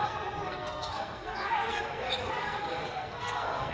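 Basketball arena ambience: a basketball being dribbled on the hardwood court over the low murmur of the crowd, with a couple of brief high squeaks.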